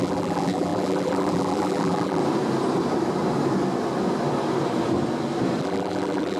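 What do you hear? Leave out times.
Hong Kong double-decker electric tram running along its rails, heard from on board: a steady rumble and rattle with a constant hum underneath.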